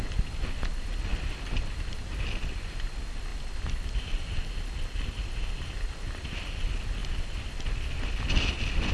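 Wind buffeting an action camera's microphone: a gusting low rumble that rises and falls without letting up.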